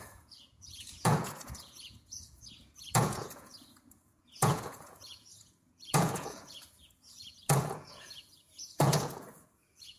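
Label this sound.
pickaxe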